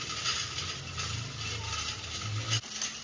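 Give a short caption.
Steel chains of a chain hoist clinking and rattling as a heavy steel disc is handled, with many sharp metal clicks and knocks.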